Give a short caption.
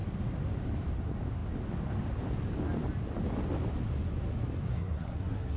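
Steady wind noise on the microphone of a moving CNG auto-rickshaw, over the low rumble of its engine and tyres on the road.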